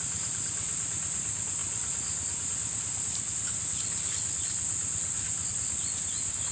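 Steady, high-pitched insect drone, an unbroken chorus of calling insects of the cricket kind.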